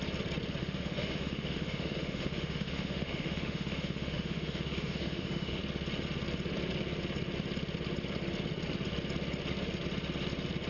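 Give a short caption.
Mini sprint kart engine running steadily at low speed, heard close up from the cockpit.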